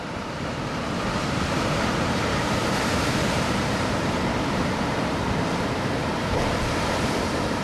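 Pacific Ocean waves breaking against and washing over shoreline rocks: a steady wash of surf that builds over the first couple of seconds, with one brief sharper slap of water about six and a half seconds in.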